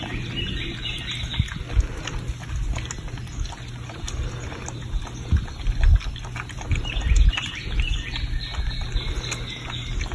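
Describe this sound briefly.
Great Pyrenees–Anatolian shepherd puppies eating dry kibble from a plastic tray: a steady run of small crunches and clicks as they chew and nose the food.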